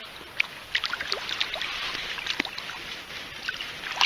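Light splashing and dripping as a hooked rainbow trout thrashes at the surface of shallow stream water, with many small irregular splashes over a steady wash of water.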